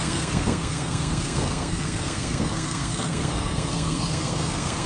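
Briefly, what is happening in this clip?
Small motorboat's engine running steadily under way, a constant drone, with water rushing and splashing along the hull and wind noise.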